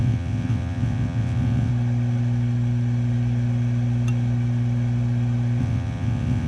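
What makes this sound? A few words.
hot air station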